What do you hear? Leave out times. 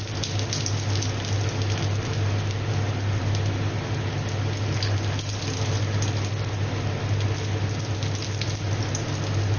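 Sticky rice pancake batter frying in hot oil in a flat pan, a steady sizzle full of fine crackles, over a steady low hum.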